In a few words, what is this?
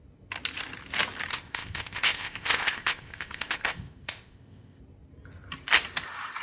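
baking paper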